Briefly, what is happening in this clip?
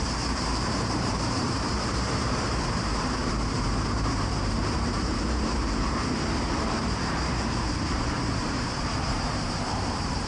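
Steady road traffic on a city street, cars passing in a continuous rumble, with a constant high-pitched hiss over it.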